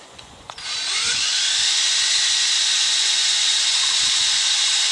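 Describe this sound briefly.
Hand drill running in reverse, spinning a Vortex Power Mixer's steel shaft and paddles in small paint cans.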